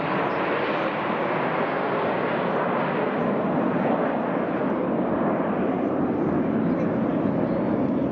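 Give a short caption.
BAE Hawk T1 jets flying past in formation, a steady jet rumble, with the chatter of spectators' voices mixed in.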